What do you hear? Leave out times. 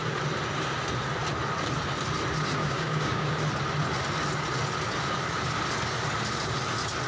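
Small amusement-park kiddie train running on its circular track.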